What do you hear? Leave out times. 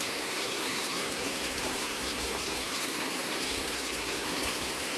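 Heavy rain falling steadily: a dense, even hiss with scattered ticks of individual drops.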